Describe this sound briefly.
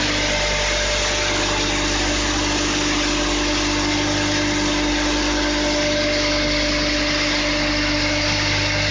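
JLMF-V800 wood sawdust machine running steadily: a loud, constant mechanical hum with a steady whine.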